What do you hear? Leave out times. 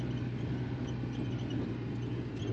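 Side-by-side UTV's engine running as it drives along a dirt road, a steady drone with road and tyre noise.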